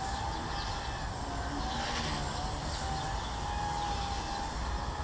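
Blade 130X micro RC helicopter's electric motor and rotor blades whining steadily in flight, the pitch wavering slightly, over a low rumble of wind on the microphone. A brief rush of noise comes a little over one and a half seconds in.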